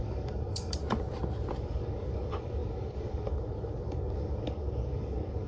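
Steady low room hum with a few faint clicks, a cluster about half a second in and a couple more later: an SD card being pushed into a handheld trail-camera card viewer and its buttons being pressed.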